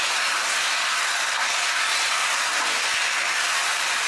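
Taro-stem greens and prawns sizzling in a frying pan with a steady hiss while being stirred with a wooden spatula, the dish cooking down until its water dries off.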